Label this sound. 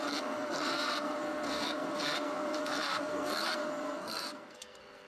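welder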